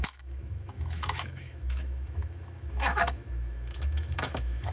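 Small plastic clicks and rattles of wires, cable ties and crimped spade connectors being handled as the capacitor is worked loose and pulled out of the EasyStart 368 soft starter's circuit board area. The clicks are scattered, a few single ones and a quick cluster past the middle, over a steady low rumble.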